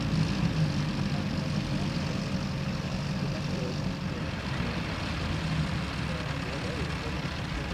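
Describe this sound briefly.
Petrol engines of large-scale model biplanes running steadily at low throttle.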